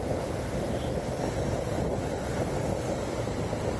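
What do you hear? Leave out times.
Riding a motorbike through city traffic: a steady rumble of engine and road noise, with a few short horn toots from nearby vehicles.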